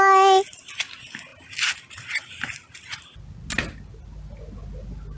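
A short, high-pitched vocal cry that rises and then holds, followed by faint crackling and rustling, a single sharp click and a low steady hum.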